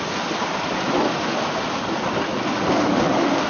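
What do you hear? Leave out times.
A steam vent in the rock hissing and rushing steadily, swelling in a few brief surges.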